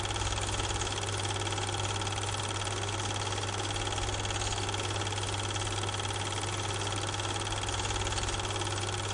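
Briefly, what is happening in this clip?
Steady mechanical hum of a film projector running, with a few faint clicks; the Super 8 film itself is silent, so the trains are not heard.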